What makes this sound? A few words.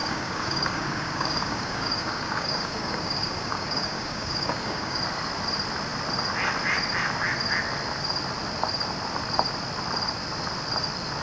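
cricket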